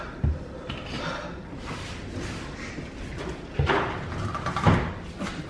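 A short vocal sound right at the start, then a few dull knocks and thumps, one a little under half a second in and two more about three and a half and four and a half seconds in, as of objects knocked or set down on a countertop.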